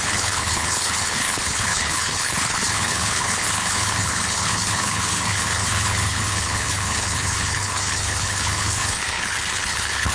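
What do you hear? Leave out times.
Homemade vibratory tumbler running: a small motor shakes a metal tray of pebbles and rusty bolts, the stones rattling in a steady hiss over a low hum, scouring the rust off the bolts.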